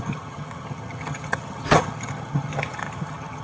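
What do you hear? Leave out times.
Cardboard box being opened with a utility knife: sharp clicks and snaps as the plastic packing strap and packing tape are cut.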